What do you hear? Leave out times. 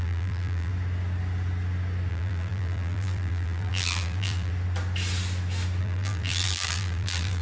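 Metal tools and engine parts clinking and knocking as they are handled on a workshop bench.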